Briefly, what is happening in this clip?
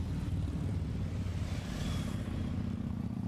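A group of motorcycles running past, the engines rumbling and their pitch rising and falling.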